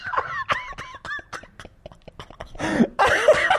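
Men laughing hard without words. A high, wavering laugh comes in the first second and a half, then a short lull, then louder laughter again from about three seconds in.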